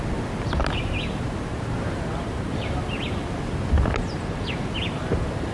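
Small birds chirping in short repeated bursts every couple of seconds over a steady hiss, with two sharp knocks, the louder one about three and a half seconds in.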